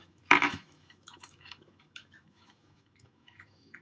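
Two people crunching and chewing Pretz baked pretzel sticks: one loud crunch about half a second in, then scattered quieter crunches.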